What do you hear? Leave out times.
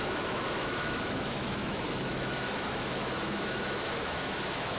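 A running helicopter.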